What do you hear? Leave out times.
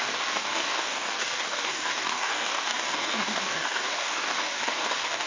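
Rain falling steadily: an even, unbroken wash of drops.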